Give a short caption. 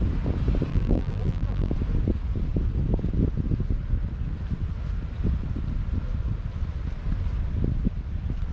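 Wind buffeting a GoPro's microphone in a steady low rumble, with sea surf along the shore.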